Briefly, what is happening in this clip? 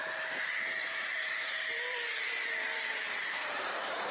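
Eurofighter Typhoon's twin turbofan engines, loud and steady as the jet approaches and flies low directly overhead, with a whine above the engine noise.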